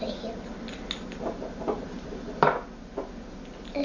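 Small glass nail polish bottles knocking and clinking as they are handled and set down, with several light knocks and one sharper one a little past halfway.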